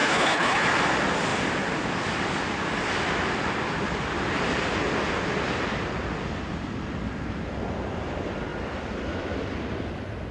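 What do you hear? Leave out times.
McDonnell Douglas MD-90-30 airliner's two rear-mounted IAE V2500 turbofan engines at takeoff power on the takeoff roll, the noise fading steadily as the jet moves away down the runway and lifts off. A thin steady whine holds through the later part.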